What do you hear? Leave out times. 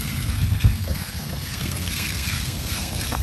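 Gray water pouring out of a plastic jug onto dry sandy ground, as a steady splashing hiss. Wind buffets the microphone with a constant low rumble.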